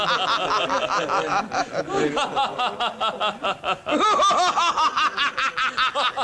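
Several voices laughing together in a quick run of 'ha-ha-ha' syllables, about four to five a second.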